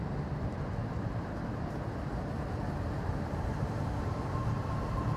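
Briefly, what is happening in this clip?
Steady low rumble of a moving vehicle.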